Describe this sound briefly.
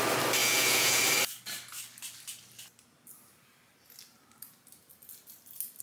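Water running from a bathroom tap while teeth are brushed.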